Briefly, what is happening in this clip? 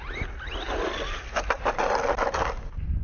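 HNR Mars 1/10-scale 4WD RC monster truck driven hard on rough concrete: its motor whines up in pitch in several quick bursts.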